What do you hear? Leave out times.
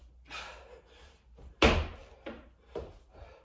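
Thuds of a person doing burpees on a floor: hands and feet striking down.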